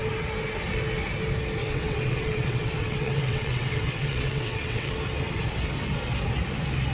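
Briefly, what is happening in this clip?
CLAAS combine harvester running as it harvests sunflowers.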